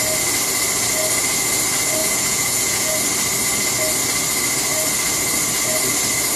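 Operating-room equipment noise: a steady hiss with a faint high whine, and a faint short beep repeating about once a second.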